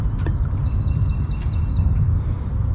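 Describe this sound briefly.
Outdoor ambience: a steady low rumble.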